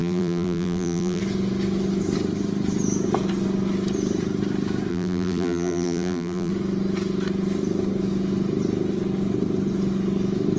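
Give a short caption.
Steady low mechanical hum, like an engine running.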